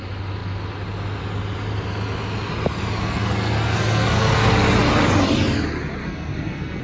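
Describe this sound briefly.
Farm tractors driving past one after another on a wet road.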